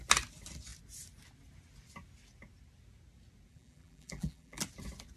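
Hockey trading cards being flipped through and handled by hand: faint scattered flicks and taps, with a sharper one about half a second in and a cluster of them near the end.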